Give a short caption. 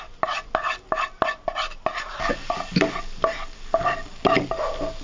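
A spoon scraping and knocking thick hot chilli-oil paste out of a cooking pan onto chopped raw mango in a plastic bowl, in many short quick strokes.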